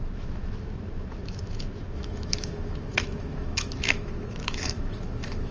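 Close-up mouth sounds of a person chewing raw tiger prawn and fresh vegetables, with a run of sharp, crisp crunches starting about a second in.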